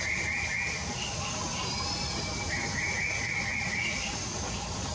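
Wild animal calls: two bouts of rapid trilled notes, each about a second long, with a thin higher note before each, over a faint steady background drone.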